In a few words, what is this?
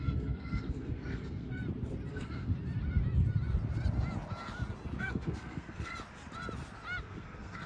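goose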